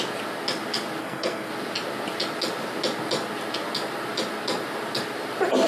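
Stylus tapping and clicking on a tablet screen while electron arrows are drawn, in short irregular clicks about two or three a second. Near the end there is one louder, duller knock.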